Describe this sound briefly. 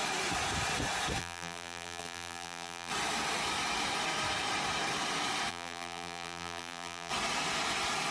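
LMS Black 5 steam locomotive hissing steadily as steam escapes from around its cylinders.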